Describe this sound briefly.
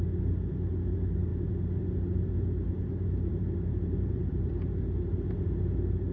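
Cabin noise of a Bombardier Dash 8-400 in flight, heard from a seat beside the wing: a steady low drone from the Pratt & Whitney Canada PW150A turboprop and its six-blade propeller.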